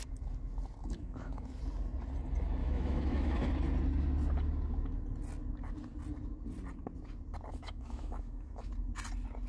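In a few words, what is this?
car interior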